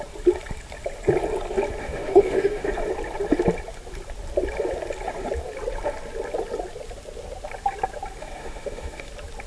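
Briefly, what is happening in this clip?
Underwater water noise: continuous gurgling and churning.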